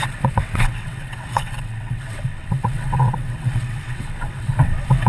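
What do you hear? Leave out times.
Sailboat under way during a race: water splashing along the hull over a steady low rumble, with irregular knocks.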